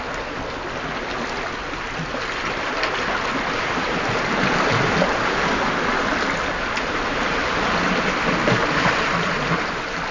Pink Floyd Bay, Notia Rodos, Griechenland - Waves on the rocks at Pink Floyd Bay, Rhodos
Waves on the rocky shore. The bay is called Pink Floyd Bay by the locals. Some said it is because of the bizarre rock formations that resemble a picture on one of the bands Record sleeves, other rumours say that the band actually had some jam sessions on the beach. While probably none of this is true, the place still ist surely beautiful.Binaural recording. Artificial head microphone set up in the windshade of a rockstack about 5 Meters away from the waterline. Microphone facing east.Recorded with a Sound Devices 702 field recorder and a modified Crown - SASS setup incorporating two Sennheiser mkh 20 microphones.
Αποκεντρωμένη Διοίκηση Αιγαίου, Ελλάς